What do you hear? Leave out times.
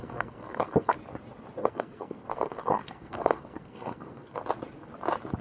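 Close-up crunching and chewing of pani puri: crisp fried puri shells stuffed with green chillies being bitten and chewed, in short irregular crunches.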